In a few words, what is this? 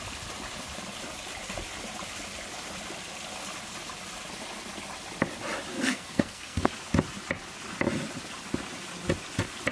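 knife chopping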